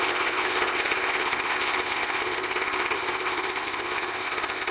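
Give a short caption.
Sonalika DI-50 RX tractor's diesel engine running steadily with a rapid, even clatter.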